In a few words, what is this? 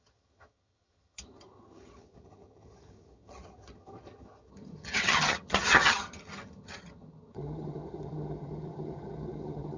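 gas torch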